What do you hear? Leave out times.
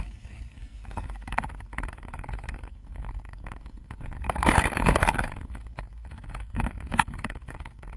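Car driving slowly.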